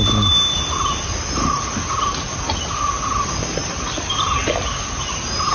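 Insects calling in forest: a steady high-pitched buzz with a lower chirp pulsing evenly about one and a half times a second, and one light click a little before halfway.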